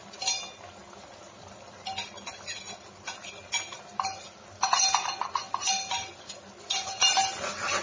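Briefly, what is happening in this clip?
A steel ladle scraping and clinking against an aluminium pressure cooker and a small steel pan as roasted cashews and raisins are tipped in and stirred into thick sweet pongal.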